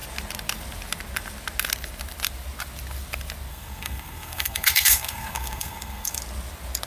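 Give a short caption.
White plastic Paterson film-developing reel being twisted and taken apart by hand: sharp plastic clicks as the flange halves unlock and snap along the core.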